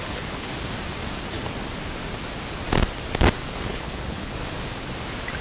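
Steady background hiss with two short, sharp knocks a little past the middle, about half a second apart.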